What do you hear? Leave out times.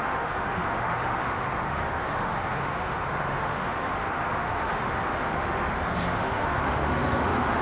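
A steady outdoor rumble, like distant traffic, with faint short high-pitched bird calls scattered through it.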